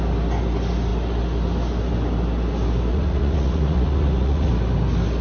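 Steady low rumble and hum of train-station ambience, with faint soft swishes recurring about once a second.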